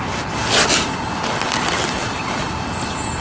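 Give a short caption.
Narrow digging spade being pushed into lawn turf in a series of separate stabs, cutting out a plug of turf over a metal-detector target.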